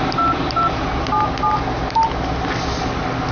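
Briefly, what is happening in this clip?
Keypad tones of a mobile phone as a number is dialed key by key.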